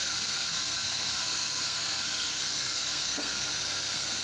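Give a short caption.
A log band sawmill running, with a steady loud hiss and whine from the saw and its machinery as pine logs are fed through on the carriage.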